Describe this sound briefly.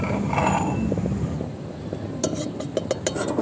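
Metal ladle clinking and scraping against a large metal wok during stirring.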